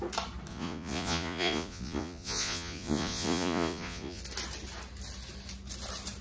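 Sheet of vinyl wrap film rustling and crinkling as it is flexed and handled, a run of irregular crackles that is loudest in the middle.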